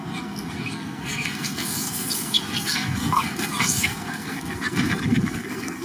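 Outdoor ambience around a troop of macaques: short high calls, then a stretch of crackly rustling through dry leaves about one and a half seconds in as monkeys move and run, over a steady low rumble.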